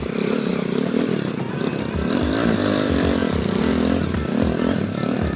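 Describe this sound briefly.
Small motorcycle engine running, its pitch rising and falling with the throttle as it rides over a rutted, muddy road.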